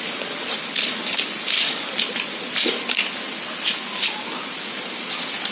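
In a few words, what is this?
food handling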